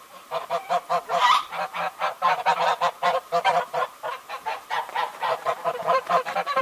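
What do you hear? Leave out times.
A flock of domestic geese honking, many rapid calls overlapping in long runs, with a few short lulls.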